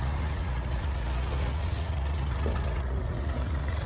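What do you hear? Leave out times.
Massey Ferguson 40 backhoe-loader's engine running steadily.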